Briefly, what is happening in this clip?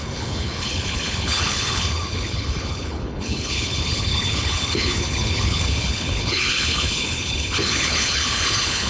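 Freight train of fuel tank cars rolling past, its steel wheels squealing on the rail over a steady rumble.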